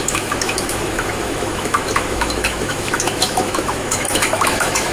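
Cooking oil poured in a thin stream into a wide metal kadai to fill it for deep frying, with scattered small ticks and drips over a faint liquid noise.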